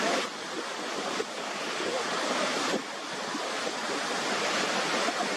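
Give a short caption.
Steady roar of a large waterfall, water pouring over the brink, with a few sudden small steps in loudness.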